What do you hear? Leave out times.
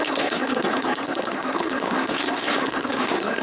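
Wood campfire in a stone fire ring crackling, with frequent sharp pops and snaps over a steady hiss.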